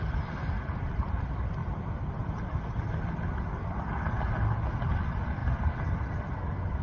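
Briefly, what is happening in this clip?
Road traffic: a steady rumble of engines and tyres with a low hum.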